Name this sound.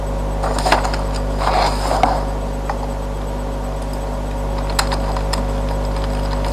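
packaging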